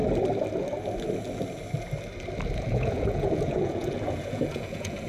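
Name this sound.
scuba bubbles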